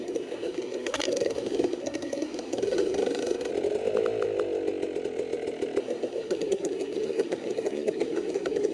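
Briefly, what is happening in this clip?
Off-road dirt bike engine running at low revs, its pitch rising and falling a little as the throttle is worked through a tight, rocky rut. A few sharp knocks cut through.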